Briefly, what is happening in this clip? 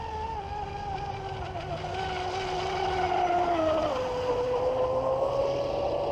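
Traxxas M41 Widebody RC boat's brushless electric motor whining at speed.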